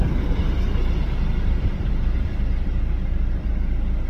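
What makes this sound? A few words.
jet engine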